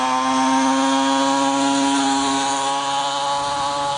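Twin-engined mini moto's small two-stroke engines running hard under way: a loud, steady, high-pitched buzz with many overtones, its pitch creeping up a little as it holds the revs.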